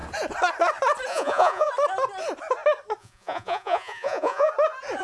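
A woman laughing hard in quick repeated bursts, with a brief pause about three seconds in.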